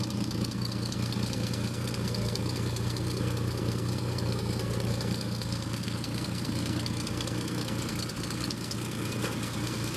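1929 Graham-Paige Model 615's inline six-cylinder engine idling steadily.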